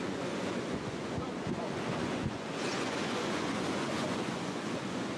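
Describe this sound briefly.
Heavy ocean surf breaking and washing up the beach, stirred up by a tropical storm offshore, with wind buffeting the microphone.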